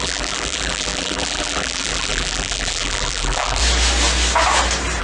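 A handheld duster wiping marker off a whiteboard in quick back-and-forth strokes, a rhythmic rubbing swish of about four strokes a second.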